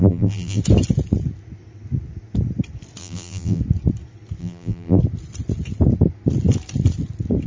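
A baby's toy jingling in short shakes, about four times, over low knocking and rustling.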